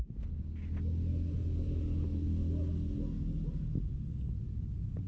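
A low, steady rumble with a droning motor-like hum, strongest in the first half. A few sharp clicks come right at the start.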